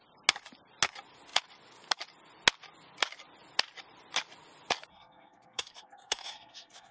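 A rapid run of sharp clicks, about two a second, that stops about six seconds in, over faint background hiss.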